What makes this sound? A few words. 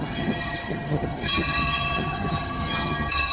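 temple bell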